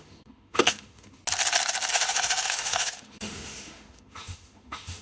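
A metal lid being opened on a plastic candy jar: a sharp click about half a second in, then about a second and a half of loud scraping rasp as the lid comes off. Quieter handling scrapes and light clicks follow.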